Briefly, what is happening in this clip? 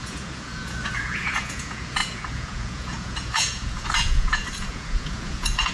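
A series of sharp, light clinks and knocks, about a dozen.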